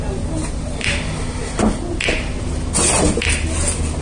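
A few faint, sharp clicks and taps, with a brief rustle about three seconds in, as a person shifts on hands and knees on a thin exercise mat.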